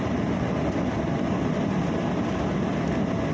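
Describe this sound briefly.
Steady jet-engine and rolling noise of a Jeju Air Boeing 737 taxiing at low thrust, heard inside the cabin at a window seat over the wing. The level stays even throughout, with no rise of takeoff power.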